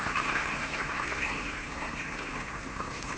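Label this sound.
pouring water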